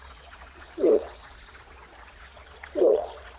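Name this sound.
moose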